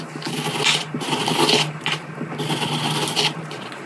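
Kitchen knife slicing through a partly frozen chicken breast on a wooden cutting board: a sharp knock of the blade on the board about a second in, then two drawn slicing strokes through the firm meat.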